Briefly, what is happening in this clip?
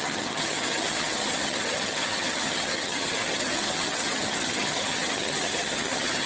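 Engine running steadily: a constant, even mechanical drone with hiss and no change in speed.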